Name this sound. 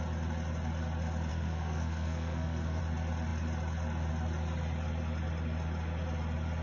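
machine hum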